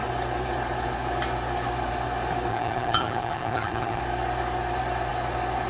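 Steady mechanical hum of a running kitchen appliance, with a couple of faint light clicks as metal canning lids are handled.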